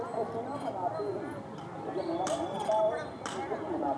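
People's voices talking in the background, too indistinct to make out, with two sharp clacks about two and a half and three and a half seconds in.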